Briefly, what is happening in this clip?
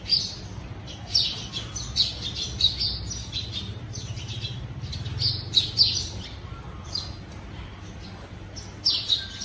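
Several sparrows chirping: many short, high chirps coming in irregular clusters, over a low steady hum.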